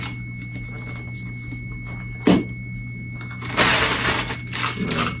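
Handling of plastic Easter eggs and candy packaging: soft crinkling of plastic wrappers, with one sharp plastic click about halfway through and a longer burst of crinkling about two-thirds of the way in.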